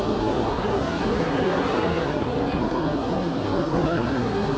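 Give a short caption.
Ocean surf breaking and washing in steadily, with wind on the microphone.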